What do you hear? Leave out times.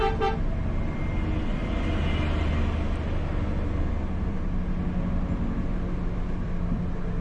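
Diesel engine of an intercity coach running hard under load, its low drone shifting pitch several times as it labours up a steep climb.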